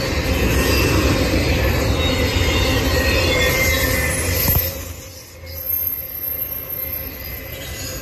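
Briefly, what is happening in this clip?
A Norfolk Southern AC44C6M diesel-electric locomotive's air horn sounds three chords, long, short, long.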